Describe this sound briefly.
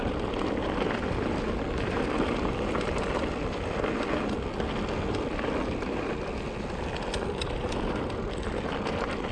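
Mountain bike riding a gravel single track: continuous tyre noise on loose gravel, with the bike rattling and clicking over bumps throughout.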